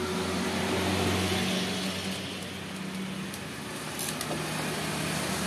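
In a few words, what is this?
heat gun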